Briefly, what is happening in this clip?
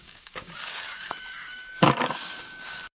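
Dry oak leaves crackling and rustling as acorns are picked out of them by hand, with irregular sharp knocks as acorns are dropped into plastic buckets.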